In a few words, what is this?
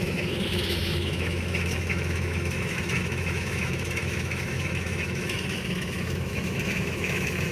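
combine harvester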